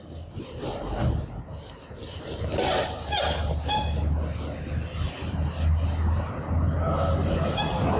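An eraser rubbed back and forth across a whiteboard, wiping off marker writing, with a few sharper, louder strokes about two and a half and three seconds in.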